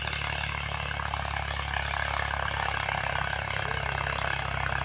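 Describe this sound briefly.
Farmtrac tractor's diesel engine running steadily, growing a little louder over the stretch.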